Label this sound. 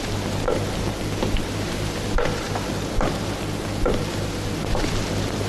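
footsteps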